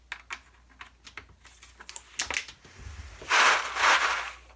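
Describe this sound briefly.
Handling noises: scattered clicks and taps.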